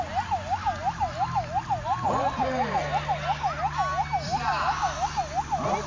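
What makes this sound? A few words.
siren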